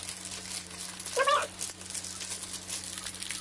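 Plastic shopping bag crinkling as it is handled, with two short high-pitched cries, one about a second in and one at the very end, the loudest sounds.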